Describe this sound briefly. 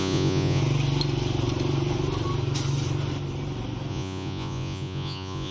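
A motor vehicle's engine passing close by.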